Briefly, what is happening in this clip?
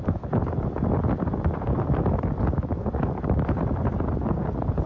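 Loud wind buffeting the microphone: a steady low rumble with dense crackling.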